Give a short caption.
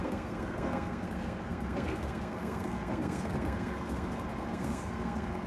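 Inside a JR 211 series 5000-subseries electric multiple unit car (KuMoHa 211-5606) running at a steady speed. Its MT61 externally-fanned traction motors hum at a nearly constant pitch over the rumble of the wheels, and the wheels click now and then over the rail joints.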